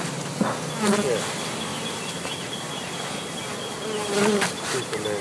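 Honeybees buzzing as they fly past close by, two short wavering passes, about half a second in and again about four seconds in.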